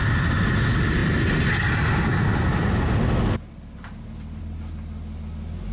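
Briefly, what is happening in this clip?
Nissan RB25DET turbocharged straight-six revved loudly, heard close from the engine bay, with a whine rising in pitch.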